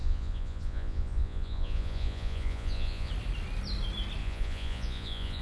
cologne, spichernstrasse, verkehr, mittags
stereofeldaufnahmen im mai 08 - mittags
project: klang raum garten/ sound in public spaces - outdoor nearfield recordings
8 May 2008, 22:02